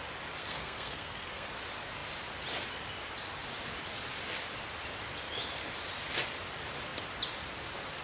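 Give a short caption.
A clear plastic bag crinkling and rustling as it is handled, with a few sharp clicks among the rustles. Short bird chirps come now and then over a steady outdoor background.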